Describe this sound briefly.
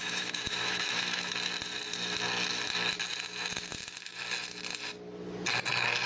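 Stick welder arc crackling as a bead is laid to weld a steel socket onto a small engine's crankshaft, with a few brief breaks in the arc.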